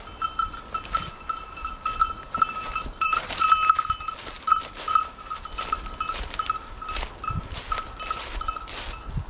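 A hunting dog's bell jingling in quick, uneven pulses as the dog works through cover searching for a woodcock. Brush rustling and crackling throughout, loudest about three and a half seconds in.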